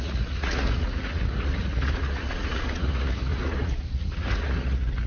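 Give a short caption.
Wind rumbling on an action camera's microphone during a mountain bike descent of a dirt flow trail, with tyre noise and the bike rattling over bumps. Scattered knocks and a few short drops in the noise.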